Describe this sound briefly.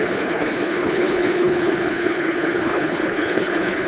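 Airbrush blowing two short hissing bursts of air, while it is flushed with cleaner until no more paint comes out of the nozzle. A steady low drone runs underneath.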